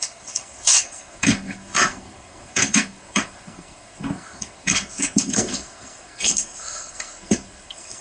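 Mini guitar amp being fitted onto the side of an acoustic-electric guitar: a scatter of irregular clicks and knocks of plastic against the guitar body, a few of them followed by a short low ring from the body.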